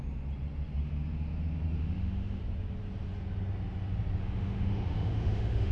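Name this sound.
vehicle engine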